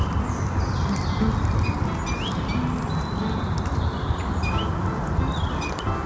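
Woodland birds chirping and calling in short, scattered notes over a steady low rumble.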